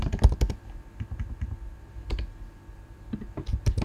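Computer keyboard typing: a quick flurry of keystrokes in the first second, then a few scattered keys, and another short run near the end.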